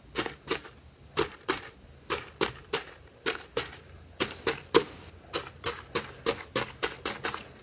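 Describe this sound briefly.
Crunchy foam-bead slime pressed and kneaded by hand: a quick run of crisp crackles and pops.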